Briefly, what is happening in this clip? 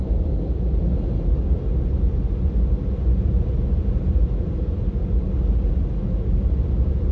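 Car wash air dryer blowers running, heard from inside the car as a loud, steady low rumble that eases slightly as the car pulls out of the exit.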